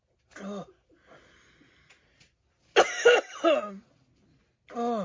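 A woman coughing and choking, with a short cough about half a second in, a loud fit of several coughs at about three seconds, and another near the end, each trailing off with a drop in pitch. She is choking on Carolina Reaper pepper dust that she inhaled while chewing.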